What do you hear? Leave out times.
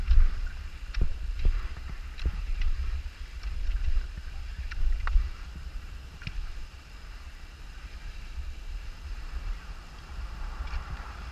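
Wind rumbling on a helmet camera's microphone as a skier runs downhill.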